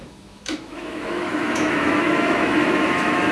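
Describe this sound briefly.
Gas forge being lit.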